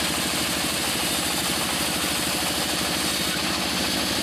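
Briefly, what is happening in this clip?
A band sawmill running steadily as mahogany logs and boards are fed through its blade.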